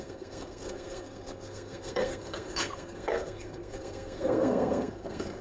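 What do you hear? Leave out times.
Wire whisk stirring and scraping inside a stainless steel saucepan of milk and melting chocolate, with a few scattered clicks of the wires against the pan.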